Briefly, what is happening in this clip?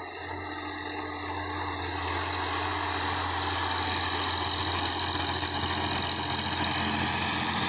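Sonalika DI-50 RX tractor's diesel engine running under load while pulling a rotary tiller through dry soil.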